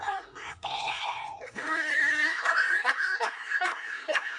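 Two men laughing loudly and heartily. About two seconds in, the sound cuts abruptly to a different, higher-pitched laugh made of quick repeated rising cackles.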